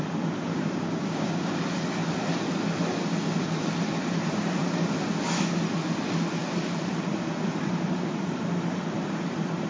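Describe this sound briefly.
A vehicle engine idling with a steady low drone.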